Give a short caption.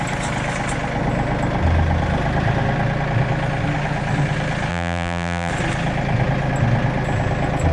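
Yanmar 30-horsepower tractor's diesel engine running steadily at low revs as the tractor moves slowly, with a few short low thuds.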